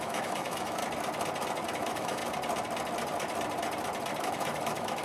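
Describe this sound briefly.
Bernina domestic sewing machine running steadily, its needle stitching without a break during free-motion quilting.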